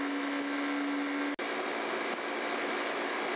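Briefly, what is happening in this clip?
Yamaha TW125's single-cylinder four-stroke engine running under way, its note rising and falling as the revs change.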